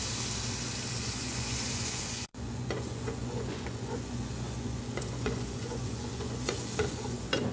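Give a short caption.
Chopped onion sizzling in hot oil in a metal pot, with a utensil clicking and scraping against the pot as it is stirred.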